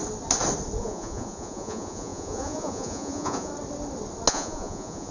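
A steel claw bar prying old corrugated iron roofing sheets loose, with sharp metal knocks: two in the first half second and a louder one about four and a half seconds in.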